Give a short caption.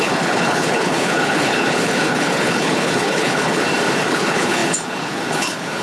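Wire drawing machine running, its capstan drum pulling steel wire.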